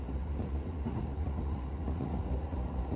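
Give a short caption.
JR East E231-series electric commuter train running at speed, heard from inside the driver's cab: a steady rumble of wheels on rail with a few faint clicks.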